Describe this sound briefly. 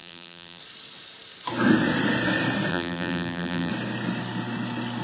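Kitchen faucet running into a stainless steel sink.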